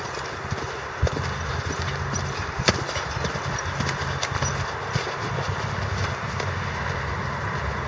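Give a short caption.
A horse's hoofbeats on the soft sand of a riding arena, over a steady low rumble, with a few sharp knocks scattered through.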